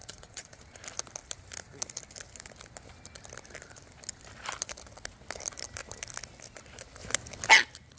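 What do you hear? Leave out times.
Birds feeding from a plastic tub: irregular taps and crunches of beaks on food and the plastic.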